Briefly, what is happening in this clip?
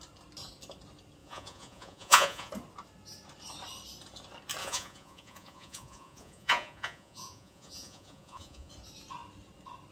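Water dripping and splashing back into a steel pot as boiled mud crabs are lifted out with tongs. Several sharp clinks and clatters of the tongs and crab shells come through.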